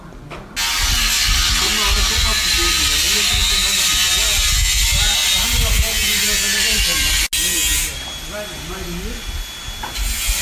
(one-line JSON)
{"title": "Eichenstraße, Elsdorf, Deutschland - Werkstattgeräusche", "date": "2019-07-20 13:00:00", "description": "Werkstattgeräusche. Eine Flex in Verwendung in der Werkstatt des Lüttenshoff", "latitude": "53.27", "longitude": "9.40", "altitude": "35", "timezone": "Europe/Berlin"}